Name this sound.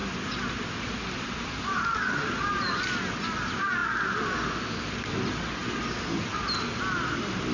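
animal calls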